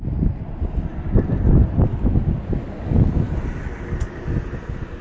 Sound effects > Vehicles
A bus passes by
bus, bus-stop, Passing